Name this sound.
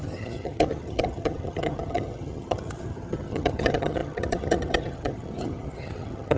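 oil funnel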